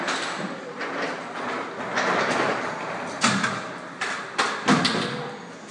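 Steady rushing background noise at an aquarium's underwater viewing window, broken by several sharp knocks in the second half, the loudest about five seconds in.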